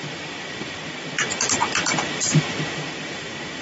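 A quick run of faint computer keyboard keystrokes, about nine clicks within a second near the middle, as a file name is typed into a text field.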